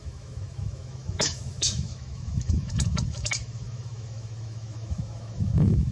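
A .177 FX Wildcat PCP air rifle firing a 13-grain slug: a sharp shot and, a fraction of a second later, a second sharp crack of the slug striking the target. A few light mechanical clicks follow about a second later, over steady wind rumble on the microphone.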